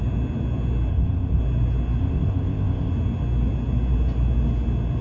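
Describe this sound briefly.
Inside an N700 series 7000-series Shinkansen as it moves off and runs.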